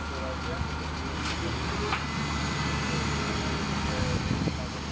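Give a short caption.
Steady outdoor rumble and hiss with faint voices in it, and a few short clicks.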